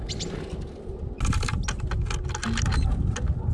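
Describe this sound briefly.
Birds' claws and beaks tapping and scratching on a plywood bird feeder.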